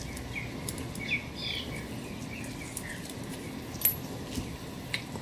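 A few faint high chirps, with two light clicks later on from the clock mainspring being handled while it is greased.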